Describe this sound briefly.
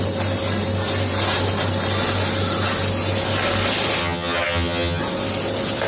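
A metal spoon clinking and scraping in a bowl as a cream mixture is spooned out, with graham crackers being set into a plastic container: scattered sharp clinks and taps.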